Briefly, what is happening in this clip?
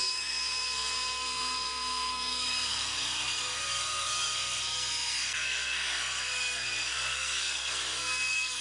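Table saw ripping ash hardwood boards, the blade running steadily under load with a noisy whine.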